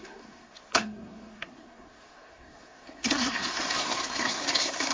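Water poured from a glass pitcher into a large aluminium cooking pot, a steady splashing that starts about three seconds in. It is the water going onto the spices, oil and lentils for harira. Earlier there is a single sharp knock.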